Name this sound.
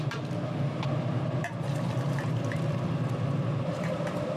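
dishes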